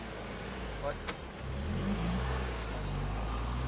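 Car engine pulling away from a standstill, growing louder about one and a half seconds in as the car accelerates off.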